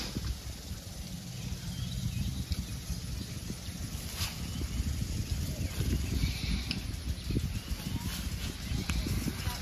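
Low, uneven rumble of wind buffeting the microphone outdoors, with soft footsteps on grass.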